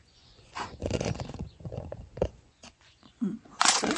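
A dog's short low whine about three and a half seconds in, after soft shuffling and a light knock, then packaging crinkling loudly near the end.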